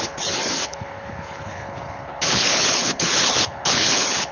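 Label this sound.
spray paint can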